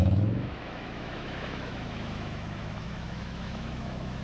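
ATV engine running loud for under a second, then dropping off to a quieter steady run.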